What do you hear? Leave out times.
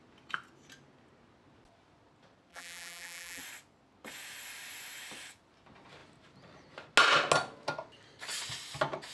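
Hand-tool work on a rusty tiller engine.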